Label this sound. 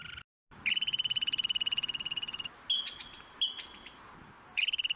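animal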